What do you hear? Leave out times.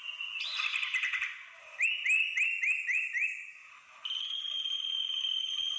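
Common iora (sirtu) calls from a bird-lure recording played to draw in wild ioras. Harsh buzzy chattering comes first.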